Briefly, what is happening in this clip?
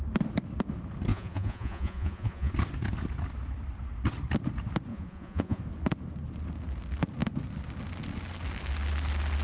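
Fireworks show: aerial shells bursting overhead in quick succession, a dense unbroken run of bangs and crackles.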